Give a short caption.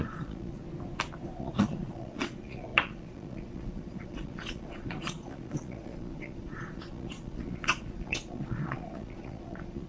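Close-miked chewing of McDonald's french fries dipped in sauce: irregular wet mouth clicks and smacks throughout, over a faint steady hum.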